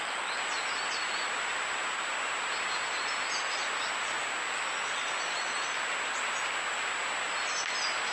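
Steady hiss from the trail camera's microphone, with a thin high tone and faint scattered bird chirps. One sharp click near the end.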